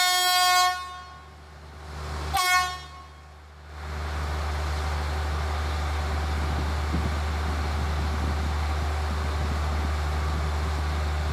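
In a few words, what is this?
locomotive horn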